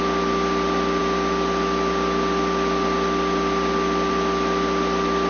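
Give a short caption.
Steady electrical hum and hiss: several fixed tones, including a high whine, over even static, with no other sound.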